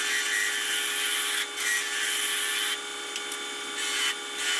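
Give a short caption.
Wood lathe spinning a small spindle while a hand-held turning chisel cuts it: a steady motor hum under a rough scraping hiss that swells and fades as the tool is worked.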